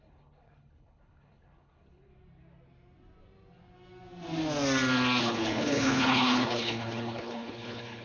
Silverstone Circuit, Towcester, UK - british motorcycle grand prix 2021 ... moto grand prix ...
moto grand prix qualifying one ... wellington straight ... olympus ls 14 integral mics ...